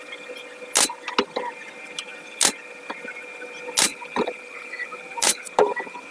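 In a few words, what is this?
nail gun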